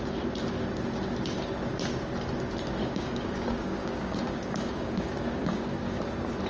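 Siberian husky licking peanut butter off its nose and lips: irregular wet smacks and clicks of tongue and jaws.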